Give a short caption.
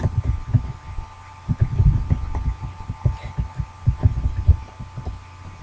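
Irregular clusters of deep, dull thumps and knocks, with a few sharper clicks among them, over a steady high hum.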